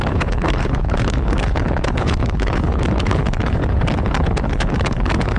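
Steady road and wind noise of a car driving at speed, a constant low rumble with a fine crackle over it.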